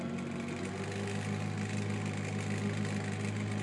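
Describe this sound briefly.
A John Deere compact tractor's diesel engine running, heard from inside the cab.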